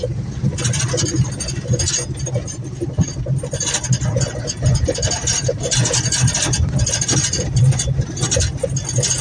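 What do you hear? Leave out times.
A car driving over a gravel road, heard from inside the cabin. A steady low engine and tyre rumble runs under frequent irregular clicks and rattles from stones and loose fittings.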